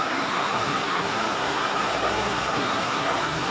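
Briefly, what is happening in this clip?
Steady rain falling on trees and leafy foliage, an even, unbroken hiss, picked up by a phone's microphone.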